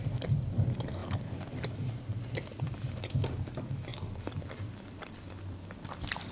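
Close-up mouth sounds of a woman chewing a salmon-wrapped sushi roll, many small smacks and clicks, with a sharper click near the end.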